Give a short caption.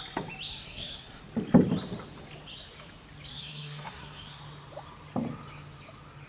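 Birds chirping and singing throughout.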